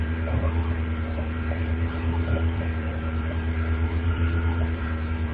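Steady electrical mains hum with a stack of overtones, unchanging throughout.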